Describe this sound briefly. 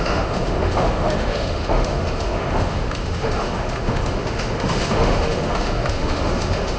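Boxing bout in an arena: boxers' footwork on the ring canvas and gloves landing, heard as scattered sharp knocks, over shouting voices from around the ring.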